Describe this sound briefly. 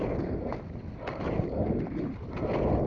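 Cross-country skis skating on a snowy track.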